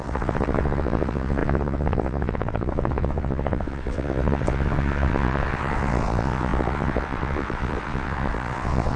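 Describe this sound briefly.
Wind rushing over the microphone of a camera riding on a moving bicycle: a steady low rumble.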